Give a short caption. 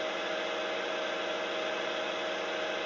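Vertical knee milling machine's spindle motor switched on and running at a steady pitch, a constant hum with a strong mid-pitched tone.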